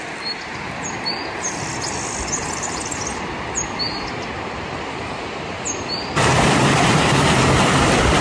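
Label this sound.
stream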